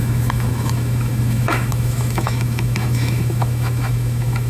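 A few faint clicks and taps of multimeter test probes being picked up and set against a coin-cell battery and breadboard, the clearest about one and a half seconds in, over a steady low hum.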